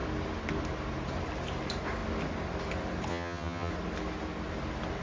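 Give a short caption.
A silicone spoon stirring chicken pieces through a thin tomato sauce in a stainless steel pan: soft wet squelches with a few light clicks.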